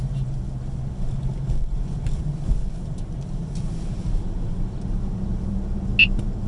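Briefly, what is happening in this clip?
Car driving on city streets, heard from inside the cabin: a steady low rumble of road and engine noise.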